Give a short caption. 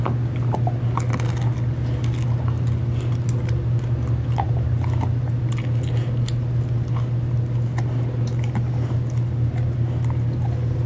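A husky biting and crunching a Purina Busy Chewnola chew treat.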